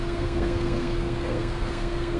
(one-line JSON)
{"title": "Taipei Main Station, Taiwan - in the station platform", "date": "2017-03-01 06:45:00", "description": "in the station platform, The train travels", "latitude": "25.05", "longitude": "121.52", "altitude": "19", "timezone": "Asia/Taipei"}